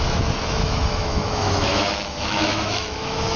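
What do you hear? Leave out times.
Walkera V450 electric 450-size RC helicopter flying 3D aerobatics at a distance. Its rotor and motor whine slides up and down in pitch with the manoeuvres under heavy wind buffeting on the microphone.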